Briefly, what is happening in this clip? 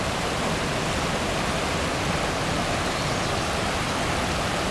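A rocky mountain creek flowing over boulders and small cascades: a steady, even rush of water.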